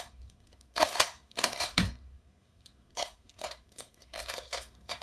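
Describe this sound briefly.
Aoyan Skewb speed puzzle being turned fast by hand.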